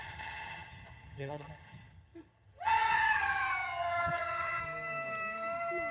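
One voice holding a single long high call for about four seconds, starting about three seconds in, its pitch sliding slowly down; before it, faint voices murmuring.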